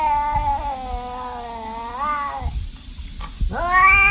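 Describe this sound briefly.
A tabby cat yowling in three long, drawn-out calls.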